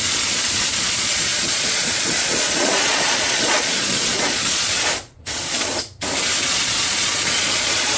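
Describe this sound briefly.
Siphon-cup air spray gun spraying upholstery glue onto foam.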